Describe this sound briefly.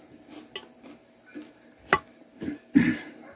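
Close-up eating sounds: chewing with the mouth full and fingers picking at food in a metal basin, scattered short smacks and clicks. The food is crispy fried sardine with rice and cassava flour, eaten by hand.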